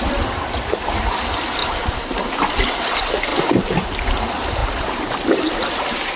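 Sea water sloshing and splashing, with a low, irregular rumble underneath.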